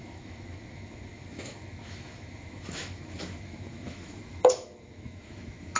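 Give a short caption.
Irregular small metallic clicks and clinks of a screwdriver and wire terminals being worked on an air compressor's electrical pressure switch.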